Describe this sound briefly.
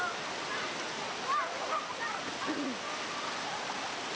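Muddy floodwater of a river in flash flood rushing past steadily.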